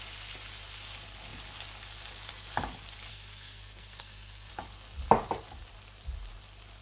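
Sliced raw potatoes sizzling steadily in hot oil in a nonstick frying pan, just after being added. A few short knocks break in, the loudest about five seconds in.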